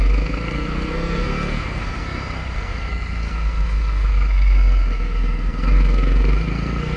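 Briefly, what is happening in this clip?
KTM quad's single-cylinder engine running under way, its revs rising and falling with the throttle.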